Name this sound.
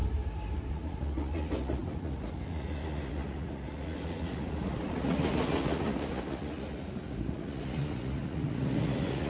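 freight train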